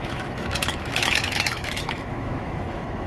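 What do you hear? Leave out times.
A cast-iron pot of clam soup boiling.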